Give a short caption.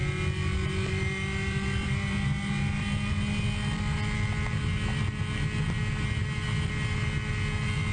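Race car engine heard from inside the car, pulling under power with its pitch climbing slowly for most of the stretch.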